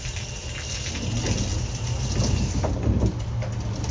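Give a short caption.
Water from a garden hose spraying and pattering onto a toy car: a steady hiss over a low rumble.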